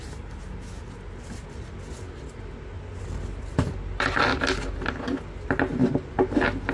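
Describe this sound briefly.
UNO Platinum Edition playing cards being handled.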